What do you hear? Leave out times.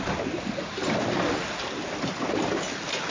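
Wind buffeting the microphone over choppy water, with irregular splashes and slaps of water and sailcloth around racing sailing dinghies.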